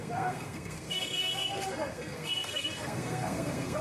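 A high-pitched horn toots twice, first for nearly a second, then briefly, over street voices and traffic.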